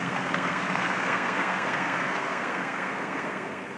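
Audience applauding, the clapping slowly dying away towards the end.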